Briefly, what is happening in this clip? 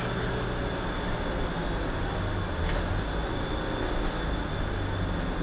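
Irisbus Citelis 18 articulated city bus's rear-mounted diesel engine idling steadily while the bus stands at a stop, its low hum shifting a little now and then.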